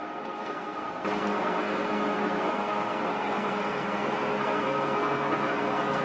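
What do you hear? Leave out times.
American Pacemaker engine lathe running, its geared headstock turning the spindle and four-jaw chuck with a steady whine of several tones over a hum.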